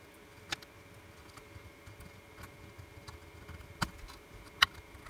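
A handful of light, scattered clicks and taps, the loudest near the end, from a soldering iron tip and wire leads being worked against a circuit board while the power supply leads are unsoldered.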